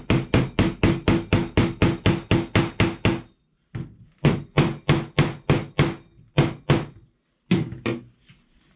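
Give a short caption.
Hammer tapping upholstery staples flat into a hard oak seat frame through jute webbing. The staples would not seat fully in the tough wood.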